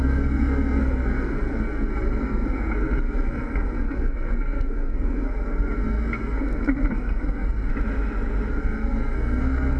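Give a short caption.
Jeep Wrangler engine running at low trail speed, heard close up from the bumper, its note dipping and rising a little with the throttle.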